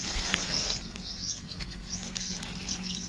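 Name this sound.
bird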